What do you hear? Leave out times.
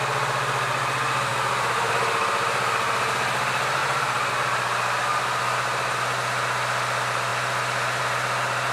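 2018 Kawasaki Z650's 649 cc parallel-twin engine starting.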